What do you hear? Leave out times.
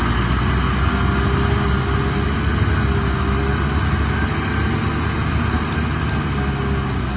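Kubota M6040SU tractor's diesel engine running steadily, growing gradually fainter as the tractor moves away.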